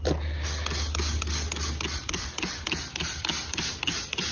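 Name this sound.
spray bottle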